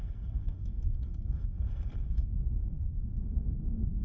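Low, gusting rumble of wind buffeting the microphone, with small handling clicks and one sharp click near the end as a scoped rifle is handled.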